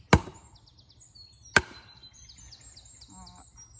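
Wooden club striking the back of a billhook held on a log, driving the blade in to cleave the wood: two hard knocks about a second and a half apart.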